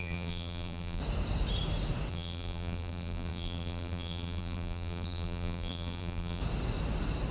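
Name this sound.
insects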